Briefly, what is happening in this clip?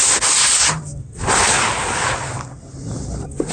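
Dry cement powder being scooped, rubbed and poured through bare hands.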